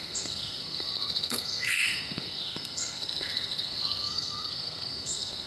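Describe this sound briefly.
A steady high insect drone in the trees, with several birds giving short scattered chirps and calls over it.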